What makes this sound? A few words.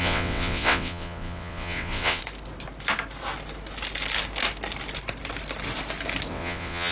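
plastic wrapping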